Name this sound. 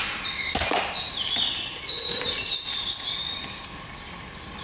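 wooden pole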